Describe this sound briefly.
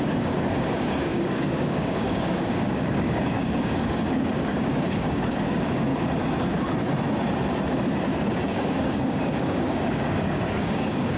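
Freight cars of a manifest train (boxcars and tank cars) rolling past: steel wheels on the rails making a loud, steady rolling noise.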